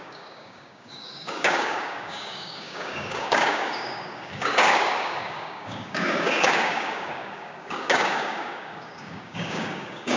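Squash rally: the ball cracking off rackets and the court walls, a sharp echoing hit every second or so, with short squeaks of court shoes on the wooden floor between the hits.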